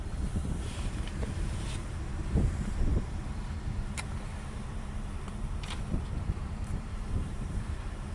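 The Impala SS's 5.3-litre V8 idling, a steady low hum heard from inside the cabin, with a few light clicks.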